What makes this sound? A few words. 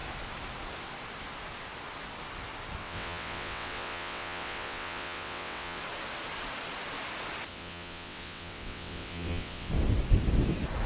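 insect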